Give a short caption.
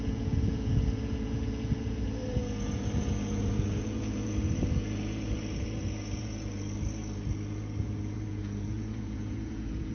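Compact loader tractor's engine running steadily under load.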